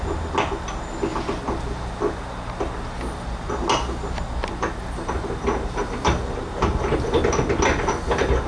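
Chrome spoke handle being threaded into a gun safe's handle hub by hand: irregular small metal clicks and taps, the sharpest about halfway through and a quicker run of clicks near the end, over a steady low hum.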